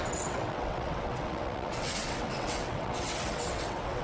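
Lug nuts being run onto a riding mower's rear wheel with a 3/4-inch deep-well socket on a speed-handle wrench: scattered short metallic clicks and scrapes, a few more of them in the second half, over a steady background hiss.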